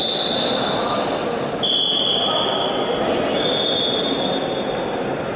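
Referee's whistle blown three times, each blast about a second long, the second a little lower in pitch, over a steady murmur of hall noise.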